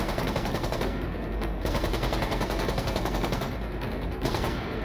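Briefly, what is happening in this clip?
Rapid automatic gunfire, machine-gun fire running on without a break.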